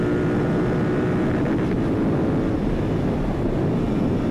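Royal Enfield Continental GT 650's 648 cc parallel-twin engine running steadily under way, heard from the rider's position with a continuous rush of road and air noise.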